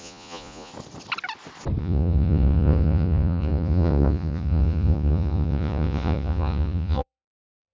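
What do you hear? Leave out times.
Downhill mountain bike ridden fast over a rough, rocky trail: wind buffeting a helmet-camera microphone, with tyre rumble and the bike rattling and knocking over rocks and roots.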